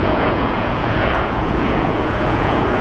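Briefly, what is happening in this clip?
Boeing 787 twin turbofan engines at takeoff power, a loud, steady jet roar with a low rumble beneath.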